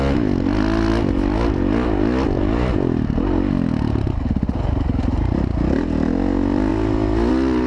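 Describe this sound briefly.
Honda CRF450 dirt bike's single-cylinder four-stroke engine heard from on board while being ridden, its pitch rising and falling over and over as the throttle is opened and closed through the gears.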